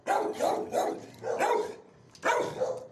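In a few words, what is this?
dog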